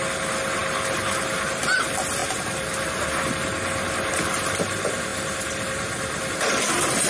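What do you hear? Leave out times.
Heavy recovery truck running steadily while it rights an overturned lorry.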